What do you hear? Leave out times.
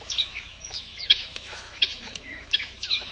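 Chickens and small birds calling.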